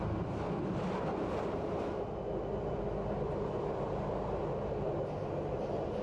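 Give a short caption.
Tram running steadily along its track, heard from inside the car: a continuous loud wheel-and-rail rumble.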